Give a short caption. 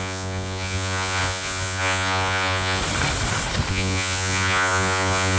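Skis sliding and scraping over packed snow on a groomed run, a continuous hiss that swells and fades with each turn, mixed with wind rushing over the moving camera's microphone.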